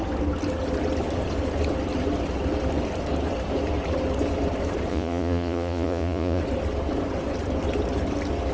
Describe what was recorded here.
Pyramide du Louvre, Moteur et tuyau sous le bassin